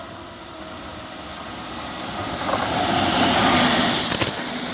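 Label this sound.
train horn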